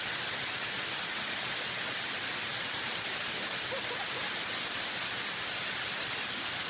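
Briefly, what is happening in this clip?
Beușnița waterfall, water spilling over mossy rock ledges.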